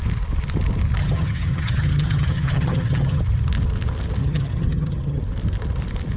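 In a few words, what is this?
bicycle tyres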